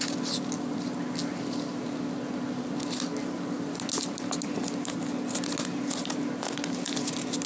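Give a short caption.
A square of sticky-note paper being folded and creased by hand: irregular sharp crackles and rustles as folds are made and pressed flat, over a steady low hum.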